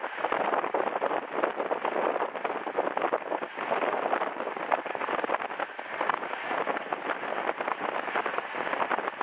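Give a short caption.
Passenger train running at speed, heard from the open side of the carriage: a steady rushing rattle of wheels on the rails and passing air, densely flecked with small clicks.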